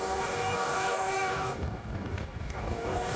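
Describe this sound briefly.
Steam locomotive 148's chime whistle sounding long blasts for a road crossing.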